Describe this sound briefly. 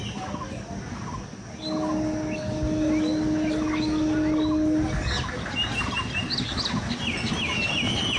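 EMU local train's horn.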